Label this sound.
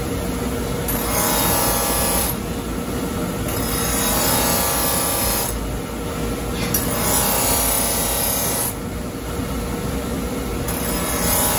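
buffing wheel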